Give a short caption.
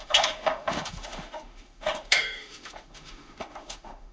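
Boots climbing the rungs of an aluminium extension ladder, a run of irregular knocks and clanks.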